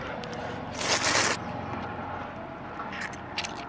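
Noodles being slurped: one long noisy slurp about half a second in, then a few shorter ones near the end.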